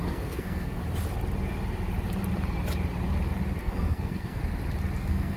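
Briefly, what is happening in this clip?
Diesel passenger train's engine running steadily, a low rumble, with wind buffeting the microphone.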